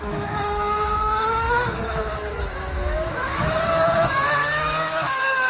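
Ferrari Formula 1 car's engine at high revs on track, its pitch climbing through each gear and dropping sharply at gear changes, about one and a half seconds in and again about five seconds in.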